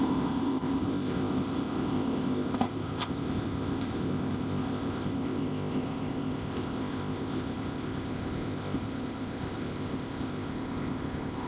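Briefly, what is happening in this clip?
Jet airliner cabin noise through landing: steady engine and airflow noise.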